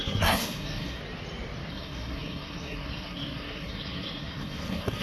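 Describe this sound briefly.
Outdoor ambience: scattered faint bird chirps over a low steady rumble.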